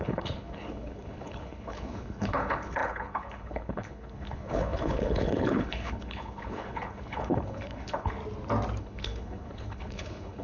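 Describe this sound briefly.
Two people eating watery soaked rice (panta bhat) by hand from steel plates: chewing and mouth sounds, with wet squelching of fingers in the rice water and scattered short clicks.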